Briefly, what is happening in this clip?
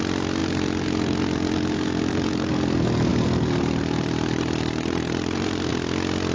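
Quad (ATV) engine running steadily under load as it tows a sled through tall grass, over a loud steady rushing noise.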